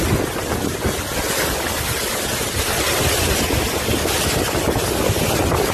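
Wind buffeting the microphone over the wash of water along the bow of a sailing yacht under sail, with a louder surge just before the end.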